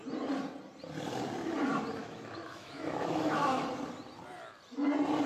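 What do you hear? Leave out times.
Lions growling in a fight.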